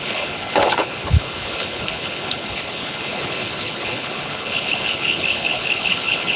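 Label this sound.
insects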